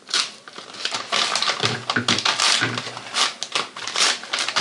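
Paper envelope crinkling and rustling in a quick run of short, sharp rustles as it is cut open with scissors and pulled apart by hand.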